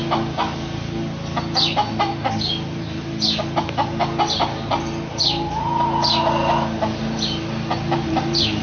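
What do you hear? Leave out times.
Chicken clucking in short runs, with small birds giving sharp, falling chirps many times over, above a steady low hum.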